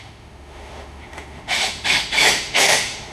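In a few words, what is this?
hand tool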